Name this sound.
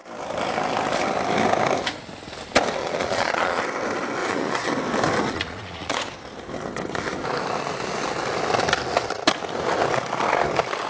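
skateboard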